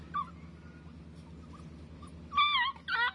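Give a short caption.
A litter of English coonhound puppies whining and yipping in short, high, wavering cries.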